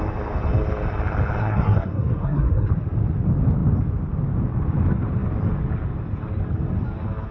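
Eurocopter AS332 Super Puma helicopter flying overhead: the whine of its twin turboshaft engines over the rotor noise, with the high whine dropping away suddenly about one and a half seconds in, leaving a steady low rumble of the rotor.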